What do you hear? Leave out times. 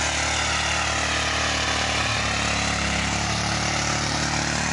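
Mitsubishi petrol rotary tiller (walk-behind cultivator) engine running steadily as it tills garden soil.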